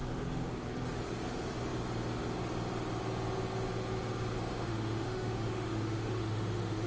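Star fire truck's engine running steadily under way, heard from inside the cab, with a constant even pitch.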